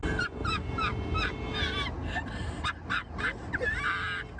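Women shrieking with laughter, a quick run of short, high-pitched squealing laughs about three a second.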